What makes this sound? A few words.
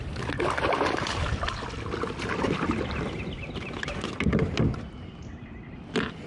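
fish splashing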